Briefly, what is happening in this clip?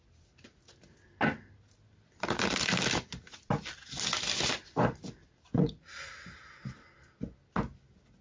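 A deck of oracle cards being shuffled by hand in three bouts, with scattered short taps of cards between the shuffles.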